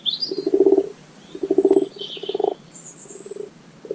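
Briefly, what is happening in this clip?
Common frogs (Rana temporaria) croaking in a pond.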